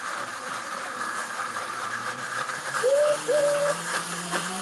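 High-speed blender blending a tzatziki mix, its motor tone rising slowly as the speed is turned up, with a tamper clicking and rattling in the jar. About three seconds in, two short squeaky tones.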